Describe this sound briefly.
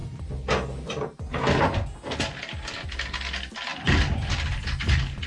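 Microfiber cloth wiping a plastic helmet part, with irregular scuffs and light knocks as the plastic piece is handled and rubbed.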